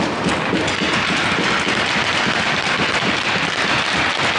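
Crowd applauding in a hockey arena: dense clapping that starts suddenly and keeps up steadily.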